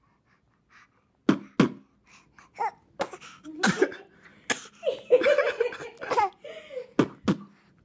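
A baby's attempt at beatboxing: a string of sharp, breathy mouth pops and spluttering bursts starting about one and a half seconds in, mixed with squealy, laughing vocal sounds around the middle, dying away near the end.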